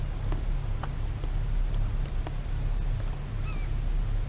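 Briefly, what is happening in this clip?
Steady low hum with scattered short bird calls over it, and a faint steady high-pitched whine.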